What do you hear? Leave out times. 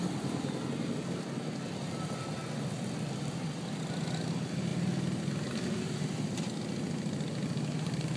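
A procession of motorcycles, largely Harley-Davidson touring bikes, riding past in a steady column: a continuous engine drone whose pitch rises and falls as each bike goes by.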